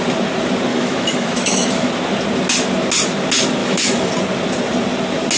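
Hand-hammer blows on a punch driven into a red-hot steel hammer head that rests on a steel bolster plate, opening the eye: sharp metallic strikes. One comes about one and a half seconds in, then a quick run of four, then two more near the end.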